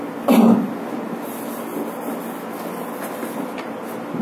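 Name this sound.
cough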